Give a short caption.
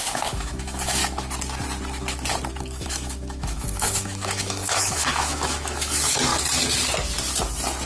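Cardboard packaging and plastic artificial plants being handled: irregular rustling, scraping and sharp taps as the cardboard sleeve is tilted and opened around the small plastic pots.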